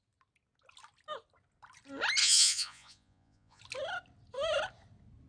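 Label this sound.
water splash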